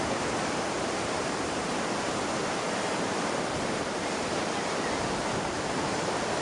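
River rapids: white water rushing over rocks below, a loud, steady wash of noise.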